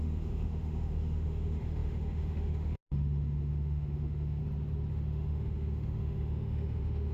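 Car engine running steadily at cruising speed, a deep continuous drone with road noise. It cuts out for a moment about three seconds in, and the engine note is slightly different afterwards.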